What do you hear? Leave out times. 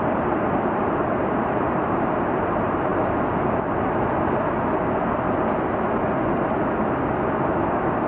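Steady cabin noise inside an Airbus A330 airliner in flight: an even, unbroken rush of engine and airflow noise.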